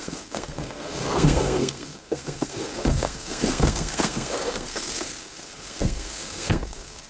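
Plastic wrapping crinkling and cardboard scraping as a plastic-bagged filter coffee machine is pulled out of its cardboard box and stood on a wooden table, with several knocks along the way.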